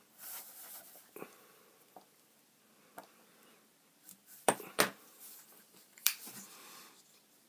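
Sharp clicks from a Spyderco Dragonfly 2 lockback folding knife as its freshly reassembled blade is worked to test the action: two clicks close together past the middle, then a third about a second later. Before them, faint scraping and rustling as a small Torx driver tightens the lock pivot screw.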